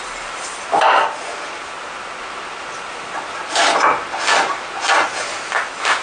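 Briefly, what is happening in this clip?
Long lengths of sawn mast timber being lifted, set down and shifted against each other on a bench.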